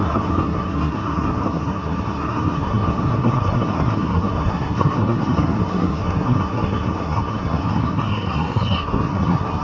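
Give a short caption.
Vehicle engine running steadily under way, a dense low rumble that holds an even level throughout.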